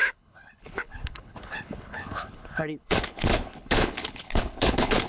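Honking on a hand-held goose call, then from about three seconds in a rapid volley of shotgun blasts from several hunters, roughly eight shots in two and a half seconds, fired at geese coming in over the decoys.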